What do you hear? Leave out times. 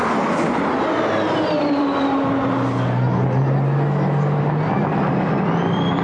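Semi-truck diesel engines running hard in a drag race, a loud, steady engine drone.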